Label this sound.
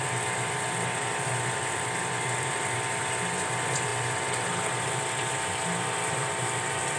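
aquarium pump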